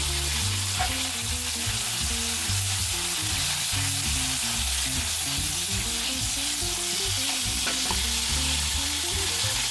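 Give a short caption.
Wiener sausages sizzling in an oil-free nonstick frying pan, the last of the boiling water cooking off until they fry in their own fat. The sizzle is a steady hiss, with the pan being shaken and the sausages moved about.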